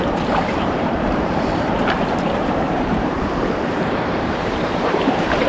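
Shallow, fast-flowing river rushing over stones, a steady rush of water close to the microphone.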